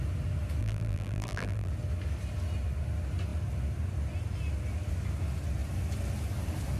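Steady low rumble of a running machine or busy surroundings, with a couple of light clicks about one and three seconds in.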